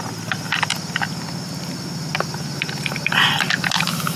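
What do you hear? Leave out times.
Irregular sharp clicks as pearls are pulled from a large freshwater mussel and knock against one another and the shell in the hand. A steady high insect drone underneath.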